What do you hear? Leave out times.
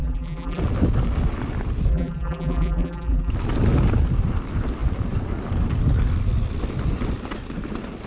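Mountain bike riding fast down a dirt and gravel trail: wind buffeting the action camera's microphone over tyre rumble and knocks and rattles from the bike.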